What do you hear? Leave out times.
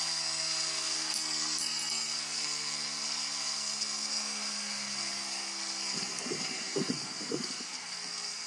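Homemade mini lathe spindle with a heavy steel cylinder on it, coasting down after its rubber-band drive belt has broken. Its hum falls steadily in pitch and fades under a steady high whine.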